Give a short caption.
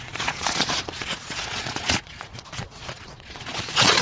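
Crumpled paper crinkling and rustling close to the microphone in irregular bursts.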